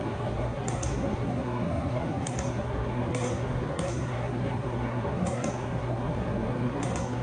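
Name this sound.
clicking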